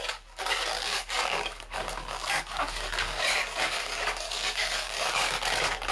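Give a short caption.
Modelling balloons rubbing and squeaking against each other and against hands as they are twisted and pressed into shape.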